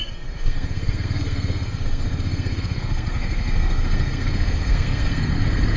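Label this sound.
motorcycle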